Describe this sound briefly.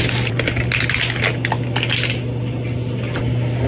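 Clear plastic grocery bag rustling and crinkling in irregular bursts as groceries are taken out of it, with a few sharp knocks of items being handled.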